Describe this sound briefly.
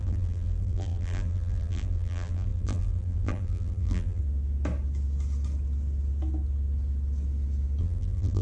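Homemade pickaroons hooking into firewood logs, with the logs and a wooden slab knocking and clattering against each other and the concrete floor as they are lifted and dragged.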